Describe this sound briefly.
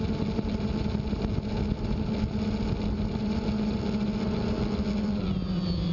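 Quadcopter's four electric motors and propellers whining steadily, heard through the onboard action camera's microphone.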